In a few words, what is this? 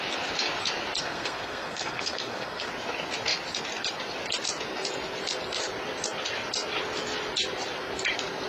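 cat eating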